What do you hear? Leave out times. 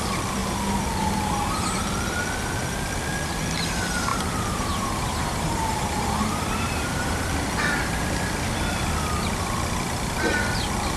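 A siren wailing.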